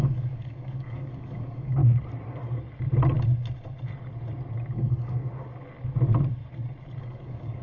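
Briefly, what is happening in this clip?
Rowing eight under way at a steady rhythm.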